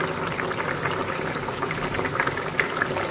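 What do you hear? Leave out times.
Egg kuzhambu, a thick tomato and coconut-milk gravy with eggs poached in it, bubbling at a steady boil in a stainless steel pan, with many small pops of bursting bubbles.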